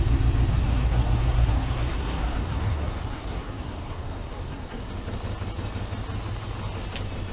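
Chrysler 4.7-litre V8 of a 2001 Jeep Grand Cherokee running roughly with an uneven exhaust pulse: the engine has a severe misfire and a valve-train knock. It fades as the Jeep drives slowly away.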